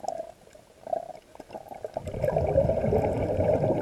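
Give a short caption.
Scuba diver breathing through a regulator, heard underwater.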